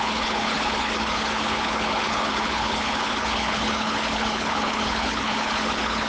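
Shredded cabbage and onion cooking in an oiled frying pan on the stove: a steady sizzling hiss, with a steady low hum underneath.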